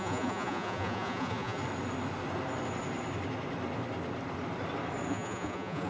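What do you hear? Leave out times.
Steady rumbling noise of a train approaching in the distance.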